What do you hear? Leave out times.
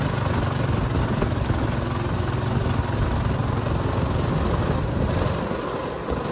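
Coleman minibike's small single-cylinder four-stroke engine idling steadily at a stop.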